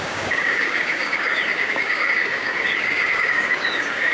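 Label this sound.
frogs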